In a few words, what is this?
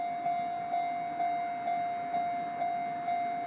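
level crossing bell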